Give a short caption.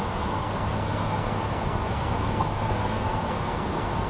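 A Jeep driving, heard from its hood: a steady drone of engine and road noise, with deep engine tones that shift in pitch as the throttle changes.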